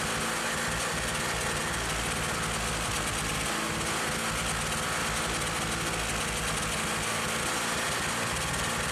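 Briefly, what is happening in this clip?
1971 International Scout 800B engine running at the tailpipe.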